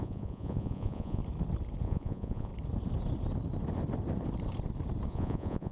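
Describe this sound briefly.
Mountain bike riding fast down a loose dirt trail: wind buffeting the camera's microphone, with the tyres crunching and the bike rattling over rough ground.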